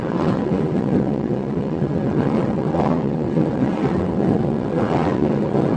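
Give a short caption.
Road noise inside a moving car: a steady rumble of tyres and engine.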